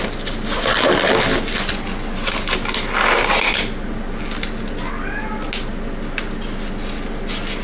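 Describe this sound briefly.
Intermittent crinkling and rustling of plastic packaging being handled, in several separate bursts.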